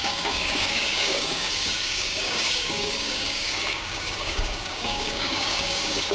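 Mutton pieces frying in oily masala in a large cooking pot, stirred with a flat spatula: a steady sizzling hiss that swells now and then, with light scraping of the spatula on the pot.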